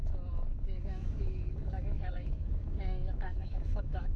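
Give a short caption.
Steady low rumble of a Toyota car's engine and tyres heard inside the cabin while it is being driven, with a voice speaking over it for most of the time.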